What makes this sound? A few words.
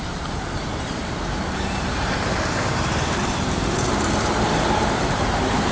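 vehicle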